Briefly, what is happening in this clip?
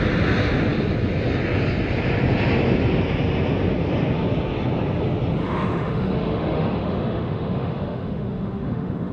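Jet airliner flying low overhead.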